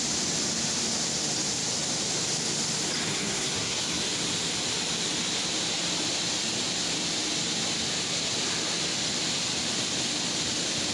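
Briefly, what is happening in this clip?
Industrial heavy-component cleaning machine running: a loud, steady hiss like spraying water, with a low steady hum underneath.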